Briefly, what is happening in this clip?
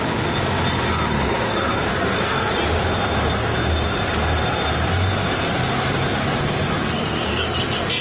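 Town traffic heard from a moving car.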